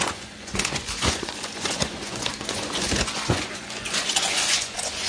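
A crinkly chip bag rustling, with irregular crackling throughout and chips crunching as they are bitten and chewed.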